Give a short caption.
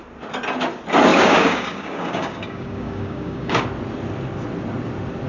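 Workshop machinery noise.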